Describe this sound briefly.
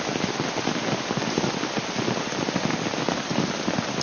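Steady rain pattering on an umbrella held overhead and on the wet road.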